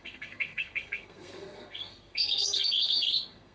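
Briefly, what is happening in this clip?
European goldfinch singing: phrases of rapid, high twittering notes with short pauses between them.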